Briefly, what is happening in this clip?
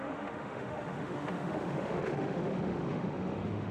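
Steady rumble of an intermodal freight train's cars rolling on the rails, mixed with a car passing on the road alongside.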